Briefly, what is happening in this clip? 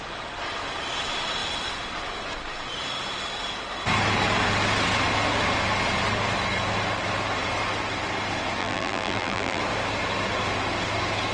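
Well-drilling rig's engine running steadily while it pumps water out of the new well.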